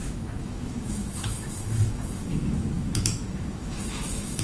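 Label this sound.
computer mouse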